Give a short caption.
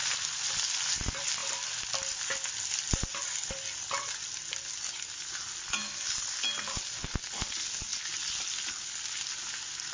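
Cumin seeds and whole spices sizzling in hot oil in an aluminium kadhai, with scattered clicks of a steel ladle against the pan.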